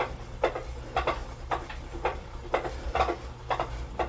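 Tacx Neo 2 smart trainer running its cobblestone road-feel simulation. A steady low hum runs under regular knocks about twice a second as the trainer's electromagnets jolt the bike and the iPad mounted on it.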